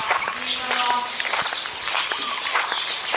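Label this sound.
footsteps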